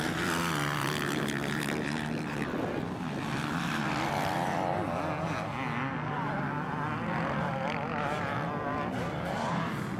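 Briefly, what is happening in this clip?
Two-stroke 250 motocross bikes, a Honda CR250 among them, racing. Their single-cylinder engines rev up and fall back again and again as they are throttled through corners and jumps, with more than one bike heard at once.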